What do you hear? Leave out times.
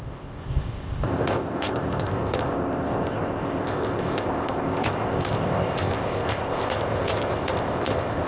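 Sharp scattered clicks and crackles from handling the wrapper of a disposable heat pack, over a steady low engine hum.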